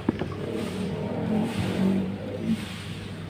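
A 12 V illuminated plastic rocker switch is clicked, with two sharp clicks about a fifth of a second apart. After that comes a faint, wavering pitched sound in the background.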